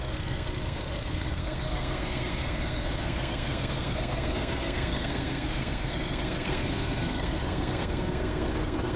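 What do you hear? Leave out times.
Rift Valley Railways diesel-electric locomotive's engine idling close by, a loud, steady low rumble that holds unchanged.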